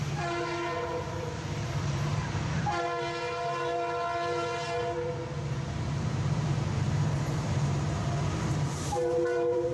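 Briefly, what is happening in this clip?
Norfolk Southern diesel freight locomotive's multi-chime horn sounding a series of long blasts with one short one, the pattern of a grade-crossing signal, over the rumble of the approaching engines. After the lead locomotive passes, freight cars roll by with a steady clatter of wheels on rail.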